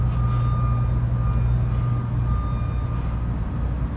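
Steady low hum of rooftop air-conditioning machinery running, with a thin high whine above it. One faint click about one and a half seconds in, as wires are pushed onto the capacitor's terminals.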